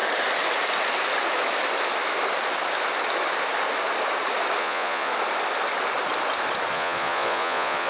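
Steady rush of river water flowing past, with four quick, faint high chirps about six seconds in.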